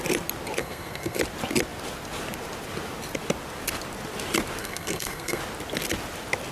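Folding knife scraping and chipping the hard black outer crust off a chunk of birch chaga: a run of short, irregular scrapes and clicks.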